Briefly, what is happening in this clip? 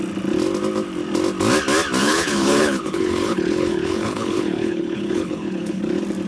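Dirt bike engines revving up and down over and over while a bike climbs a rough rocky trail, with knocks and clatter from the wheels on the rock.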